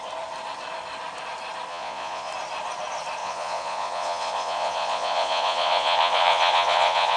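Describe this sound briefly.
Broadway Limited Santa Fe Blue Goose 4-6-4 model steam locomotive running on track with a clicking rattle.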